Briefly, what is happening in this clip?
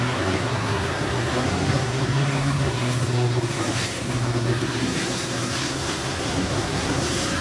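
Steady noise of heavy highway traffic mixed with a diesel-hauled double-deck passenger train moving off along the tracks, its locomotive's engine a low steady hum.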